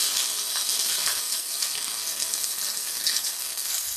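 MIG welder arc sizzling and crackling steadily as a bead is laid to build up metal on a worn bore.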